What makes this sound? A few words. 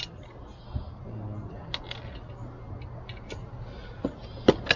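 rivet gun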